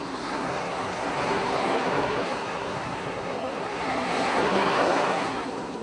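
Ocean surf washing onto a beach, a steady hiss of water that swells twice as waves break and then draws back.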